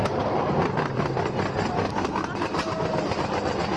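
Cambodian bamboo train (norry) running along the rails: a small engine drives it while the steel wheels rattle and knock over the track, with many irregular sharp clicks over a steady clatter.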